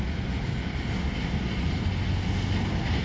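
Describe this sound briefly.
Steady low rumble and hiss of airport background noise, even throughout, with no single event standing out.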